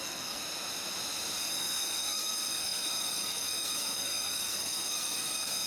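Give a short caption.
Steady forest ambience: an even, high-pitched drone of several pitches.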